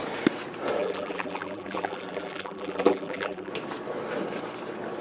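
A St. Bernard eating dry kibble from a plastic bowl: irregular crunching and chewing, with sharper clicks about half a second and three seconds in.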